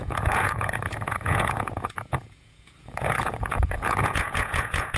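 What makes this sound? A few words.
paintball marker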